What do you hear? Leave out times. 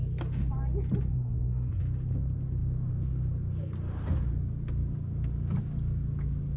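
A motor vehicle engine idling steadily, with a few scattered clicks and knocks as a dirt bike is pushed up a metal ramp into a pickup bed.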